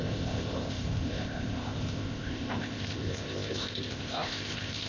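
Hotteok pancakes shallow-frying in a tray of hot oil, a steady sizzle over a low hum, with a few faint clicks.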